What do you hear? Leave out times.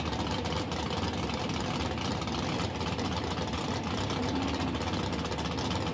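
Drag-racing car engines running at the track, a loud, steady mass of engine sound with no clear launch.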